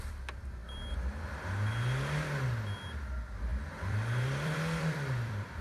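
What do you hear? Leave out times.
Citroen Berlingo's 2.0 HDi DW10TD four-cylinder turbodiesel idling.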